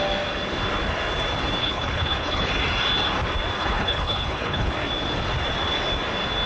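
Boeing 787-9 airliner running on the apron during pushback: a steady rush with a constant high whine.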